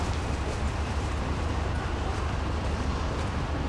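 Steady low outdoor rumble with an even hiss above it and no distinct events.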